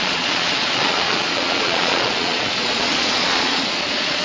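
Steady, loud rushing noise of running factory machinery, even and unbroken.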